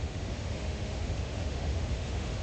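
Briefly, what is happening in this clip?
Muddy river in flash flood rushing past, a loud, steady wash of water noise with a deep low rumble underneath.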